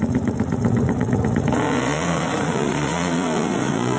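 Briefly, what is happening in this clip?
Modified underbone motorcycle with an open racing exhaust, revved hard in place for a loudness test: held at steady high revs.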